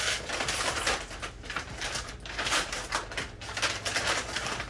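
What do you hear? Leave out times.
Brown kraft-paper plant wrapping crinkling and rustling in irregular bursts as it is pulled and torn open by hand.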